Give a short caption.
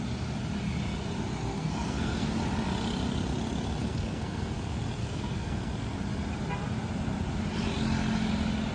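Busy city street traffic, mostly motorbikes and cars passing steadily.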